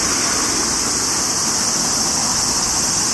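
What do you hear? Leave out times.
A steady, high-pitched chorus of cicadas drones without a break, over a faint background hum of the surroundings.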